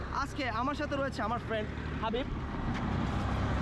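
A man talking for the first two seconds, then a road vehicle passing close by: a steady rush of engine and tyre noise with a low rumble, filling the last second and a half.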